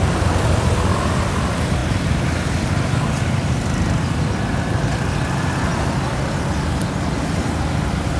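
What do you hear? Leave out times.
Street traffic: motorbikes and cars running along the road, a steady low rumble without any single standout event.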